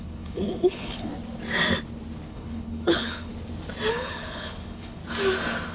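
An injured young woman's strained gasps and breaths, about five in a row, some with a voiced groan in them. A sharp knock about halfway through is the loudest sound.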